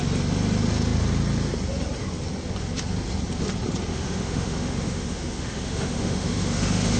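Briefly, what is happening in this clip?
Low engine drone of a vehicle moving through a busy street, rising and falling, with people's voices in the background.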